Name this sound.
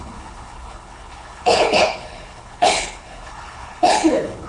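cough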